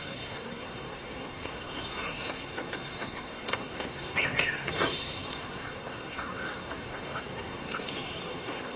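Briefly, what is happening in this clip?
Hens giving faint, scattered short chirps and peeps, with a few sharp taps and clicks.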